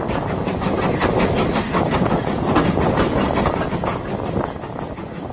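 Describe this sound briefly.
A train running past, its wheels clattering over the rail joints in a steady, continuous run, with two brief dips in loudness.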